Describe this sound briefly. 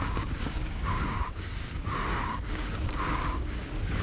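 Mountain bike descending fast on a loose, dusty trail: a steady rumble of wind and tyres with frequent rattling knocks from the bike.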